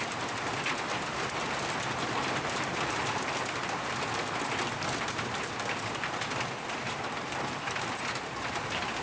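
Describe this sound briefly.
Heavy thunderstorm rain falling steadily, an even hiss of drops pelting foliage and ground.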